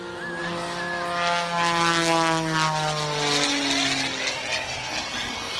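Extra 330SC aerobatic plane's six-cylinder Lycoming engine and propeller passing by, the drone sliding steadily down in pitch as it goes past and loudest midway.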